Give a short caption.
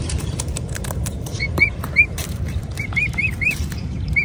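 Baby emu chick giving short, high peeps in twos and threes as it forages, with dry leaves rustling and crackling under its feet and beak.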